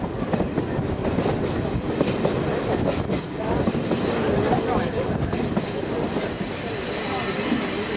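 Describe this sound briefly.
Passenger train heard from aboard a car: a steady rumble and clatter of wheels on the rails.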